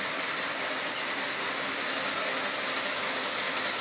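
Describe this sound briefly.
Ryobi offset printing press running: a steady, loud mechanical whir of its rollers and drive, with a light fast ticking over it.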